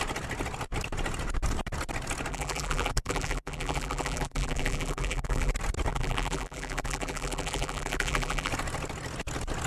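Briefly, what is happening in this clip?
Radial piston engines of a P-47 Thunderbolt (18-cylinder Pratt & Whitney R-2800) and an FM-2 Wildcat (nine-cylinder Wright R-1820) running steadily on the ground, propellers turning.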